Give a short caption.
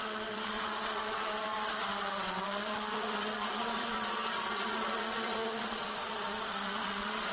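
JJRC X1 quadcopter's brushless motors and propellers whirring in flight, a steady hum whose pitch steps up and down with the throttle.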